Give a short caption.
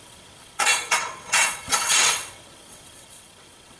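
Metal frame tubing clanking.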